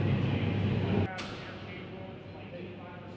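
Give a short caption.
Voices of people talking in a large hangar over a steady low hum.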